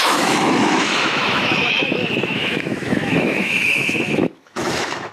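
Truck-mounted multiple rocket launcher firing: a sudden blast, then a crackling rushing roar for about four seconds, followed by a shorter burst after a brief break.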